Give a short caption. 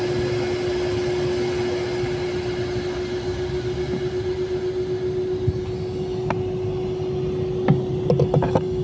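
Vacuum cleaner motor running steadily with a constant hum and hiss while it sucks a wet, shampooed carpet.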